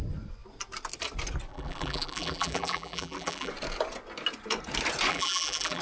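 Fishing reel being cranked, a rough run of quick mechanical clicks from the gears, which sounds pretty terrible.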